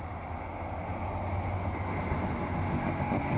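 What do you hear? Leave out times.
Engines of a line of hill-climb race cars driving past one after another, louder as each passes close.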